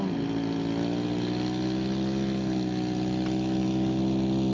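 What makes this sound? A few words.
model aircraft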